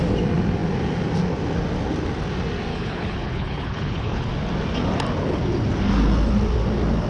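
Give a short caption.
Road traffic noise from passing motor vehicles.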